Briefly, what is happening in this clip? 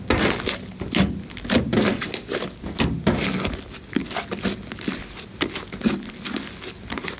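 Thick glossy slime being kneaded, squeezed, poked and stretched by hand: sticky squelching broken by many irregular sharp pops and crackling clicks.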